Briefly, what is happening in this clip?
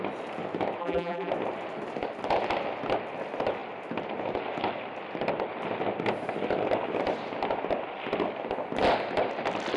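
Many fireworks going off across a town at once: a dense, unbroken crackle of firecrackers and exploding shells with frequent sharp bangs.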